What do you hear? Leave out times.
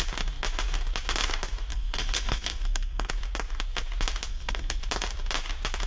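Nico Funky Monkey firework fountain compound spraying crackling stars.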